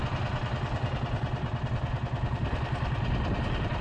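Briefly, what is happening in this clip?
Outrigger boat's engine running steadily under way, a continuous even drone with a fast regular pulse.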